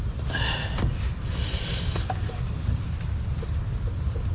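A few light clicks and rubbing as a gloved hand works a small hose clamp and rubber breather hose on a car engine's air intake tube, over a steady low rumble.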